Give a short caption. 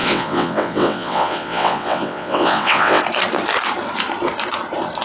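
Crunchy biting and chewing close to the microphone.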